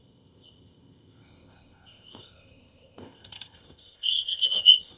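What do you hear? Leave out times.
Brown-chested jungle flycatcher singing.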